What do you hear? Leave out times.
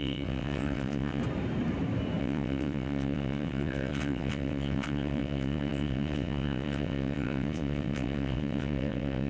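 Loud steady roar inside a jet airliner's cabin as it touches down and rolls out along the runway.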